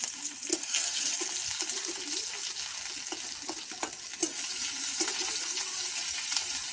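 Dried fish frying in hot oil in a steel kadhai over a wood-fired clay stove: a steady sizzle full of small crackles and spatter pops, with a spatula stirring it in the pan.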